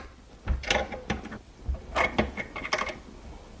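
Small wrench working a faucet's mounting nut under a sink: irregular metal clicks and scrapes, several over the few seconds, as the nut is tightened by hand.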